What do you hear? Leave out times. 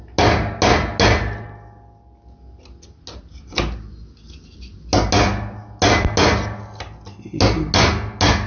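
Hand hammer striking metal in about six bursts of three to six quick blows with short pauses between, typical of peening over a small rivet on a VW Fusca quarter-window latch.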